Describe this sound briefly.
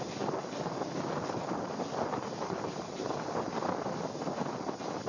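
Wind rushing over the microphone held out of the window of a moving steam-hauled train, mixed with the train's running noise.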